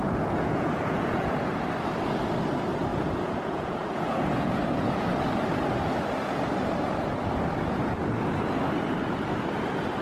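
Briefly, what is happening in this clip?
Ocean surf washing up the beach, with wind buffeting the microphone: a steady rushing noise that swells and eases.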